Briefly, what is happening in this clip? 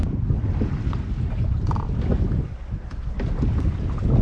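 Wind buffeting the microphone on open water, a heavy rumbling noise with irregular gusts, over choppy sea lapping around a drifting jet ski.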